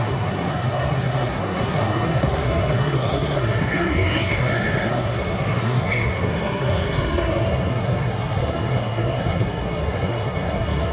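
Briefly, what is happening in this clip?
Diesel-hauled freight train running across a river bridge.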